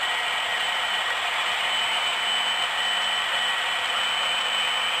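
HO-scale model freight cars rolling past on the track: a steady clattering rush of small wheels on the rails, with a faint steady whine.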